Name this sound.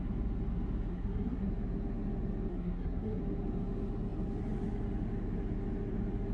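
hum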